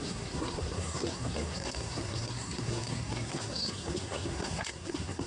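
Close-up chewing of a mouthful of fermented beef tendon (som teen wua) and papaya salad: irregular wet clicks and smacks of the mouth.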